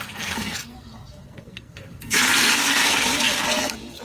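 Water poured from a scoop into the base of an aluminium steamer pot, a loud splashing rush lasting under two seconds about halfway through. A brief knock comes right at the start.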